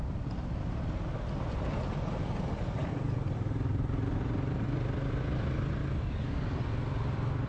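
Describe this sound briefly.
Motorcycle engine running while riding, over a steady low wind rumble.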